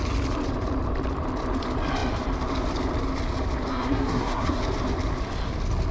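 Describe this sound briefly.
Mountain bike rolling fast down a dirt singletrack.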